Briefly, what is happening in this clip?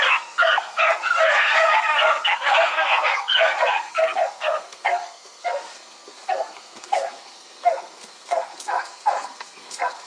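Beagles baying on a rabbit's trail, many rapid, overlapping yelps and bays: the hounds giving voice on the track.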